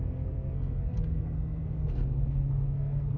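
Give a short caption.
Toyota Tacoma running, heard from inside the cab.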